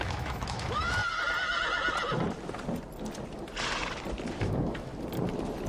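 A horse whinnies once for about a second and a half, over the clip-clop of hooves from a horse-drawn carriage. A brief breathy burst follows about three and a half seconds in.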